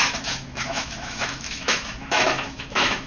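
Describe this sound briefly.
Foil hockey card pack wrappers crinkling and tearing as packs are ripped open and the cards slid out, a string of irregular sharp crackles and rustles over a faint steady hum.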